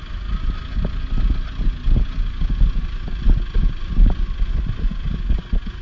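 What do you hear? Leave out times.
1986 JCB telehandler's diesel engine running as the machine drives with a load of brash on its forks.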